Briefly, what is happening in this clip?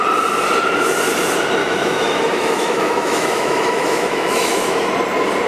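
Budd R32 subway train pulling out of an underground station: steady rumble of wheels on the rails.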